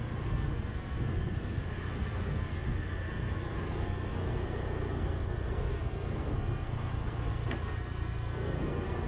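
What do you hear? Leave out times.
Steady low rumble of a vehicle's engine and road noise while driving along a street.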